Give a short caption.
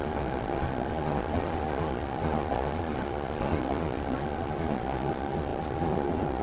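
Yokohama Municipal Subway 3000A-series train running between stations, heard from inside the car: steady wheel-on-rail rumble with some clickety-clack from the track joints.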